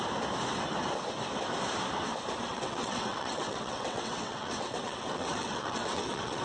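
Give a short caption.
An Indian Railways WDP4D diesel locomotive (EMD two-stroke engine) and its express train running through a station at speed without stopping: the last of a horn blast dropping in pitch as the locomotive passes.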